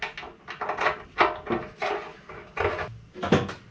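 Irregular knocks and clicks, a few a second, of a bare metal cafe racer fuel tank with its fuel petcock being handled and set onto a motorcycle frame.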